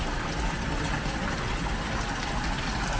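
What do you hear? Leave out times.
Thin streams of water pouring from the carved stone statues of a temple bathing pool and splashing steadily into the pool, over a low rumble.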